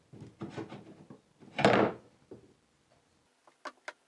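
Cast-iron base plate of a HV516 bench face vise being worked off its steel guide rods and lead screw on a wooden bench top: small metal knocks and rubs, then one louder sliding rub about half a second long near two seconds in, and two small clicks near the end.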